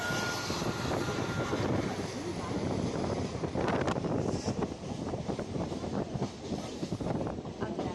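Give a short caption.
Suburban EMU electric local train running, heard from its open doorway: rumble and an irregular clickety-clack of wheels over rail joints, with wind rush.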